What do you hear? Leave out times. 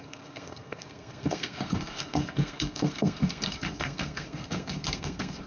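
Two gel-filled rubber splat ball toys squelching and sticking as a hand squashes and kneads them together against a tabletop.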